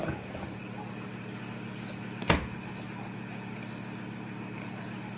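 Steady low hum, with a short knock a little under half a second in and a sharp click about two and a half seconds in.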